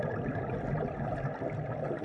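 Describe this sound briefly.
Scuba regulator breathing heard through an underwater camera.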